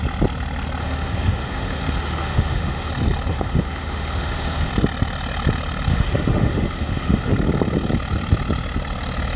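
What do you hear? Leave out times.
A boat engine running steadily, heard from on board.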